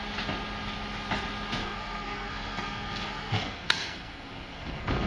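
MAN TGS garbage truck with a Faun Variopress rear-loader body running with a steady whine that stops about three and a half seconds in. Over it come irregular knocks and clatter as a large four-wheeled waste container is pulled over the street, with a sharp click near four seconds and a louder clatter near the end.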